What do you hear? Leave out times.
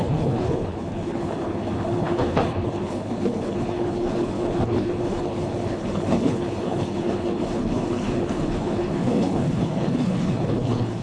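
Glacier Express electric metre-gauge train running along the track, heard on board: a steady rumble with a constant hum and a few faint clicks from the rails.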